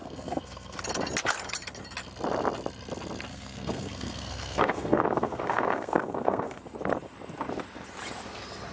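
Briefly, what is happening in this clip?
Rover P6 estate's engine idling steadily, under irregular bursts of rustling and handling noise as the car is walked round and climbed into.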